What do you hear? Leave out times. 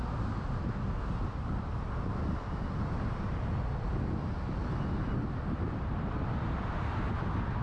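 Steady road noise of a car driving through city traffic: a low, even rumble of tyres and traffic with wind on the microphone.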